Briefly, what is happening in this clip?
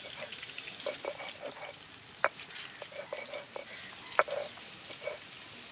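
Outdoor ambience with a steady high hiss and groups of short repeated chirps, broken by a few sharp single knocks.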